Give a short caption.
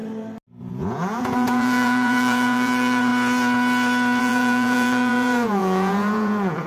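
Rally car engines revving hard, their pitch climbing and falling repeatedly as the cars brake and accelerate through hairpin bends, in three separate passes.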